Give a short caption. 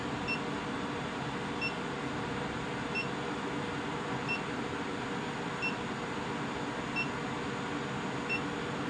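A 25 kW induction heater running steadily with an even hum while it heats a crucible of steel rivets from cold to red heat.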